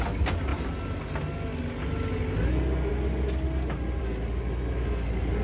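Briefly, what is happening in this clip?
Komatsu SK07J skid steer loader's engine running loud and continuously, heard from the operator's seat, its note shifting up and down as the machine works. A few short sharp knocks stand out over it.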